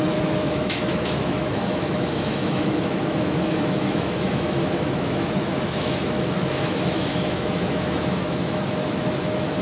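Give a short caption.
CNC laser cutting machine cutting sheet metal.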